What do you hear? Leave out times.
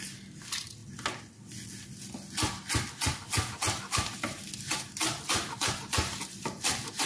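Chef's knife chopping fresh parsley on a plastic cutting board.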